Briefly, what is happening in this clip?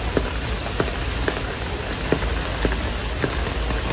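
Heavy rain falling steadily: a dense, even hiss with many separate drop taps close by and a low rumble underneath.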